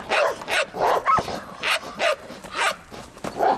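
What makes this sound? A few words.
dog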